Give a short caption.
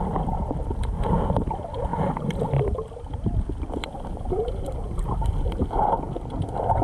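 Muffled underwater sound picked up by a submerged camera: water sloshing and gurgling against the housing, with scattered small clicks.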